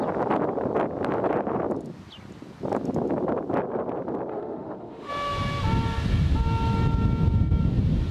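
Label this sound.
brass band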